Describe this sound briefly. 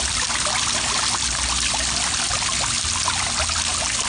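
Water splashing and trickling steadily as it falls over rocks into a backyard garden pond.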